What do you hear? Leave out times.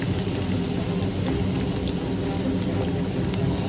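Beef tikka boti pieces sizzling and crackling as they fry in hot oil in a pan, over a steady low hum.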